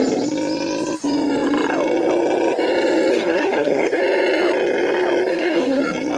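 Red howler monkeys howling together, a loud, sustained chorus of deep territorial calls that stops about a second before the end.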